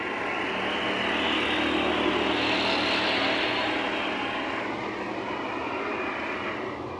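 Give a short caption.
An ATS 290 tractor's diesel engine running steadily.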